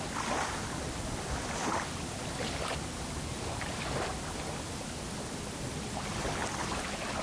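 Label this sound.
waves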